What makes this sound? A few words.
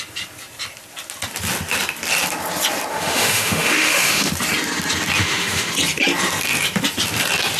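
puppy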